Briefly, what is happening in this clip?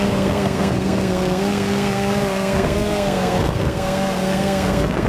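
DJI Phantom quadcopter's motors and propellers whining steadily in flight, heard close up from the camera mounted on the drone.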